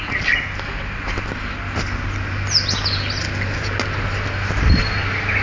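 Small birds chirping in short bursts of quick falling notes, over a steady low background hum. A sharp click about three and a half seconds in and a low thump about a second later.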